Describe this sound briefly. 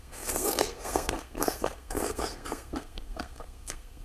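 A person chewing a mouthful of crunchy shredded green mango dressed in salted sea-clam (cà xỉu) brine.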